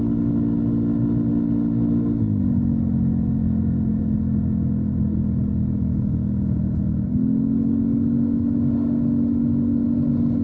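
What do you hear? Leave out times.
Yamaha NMAX 155 scooter's single-cylinder engine running through a DS4 Daeng Sai4 ST1 aftermarket muffler while riding.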